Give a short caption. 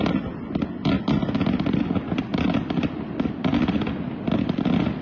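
Aerial fireworks display.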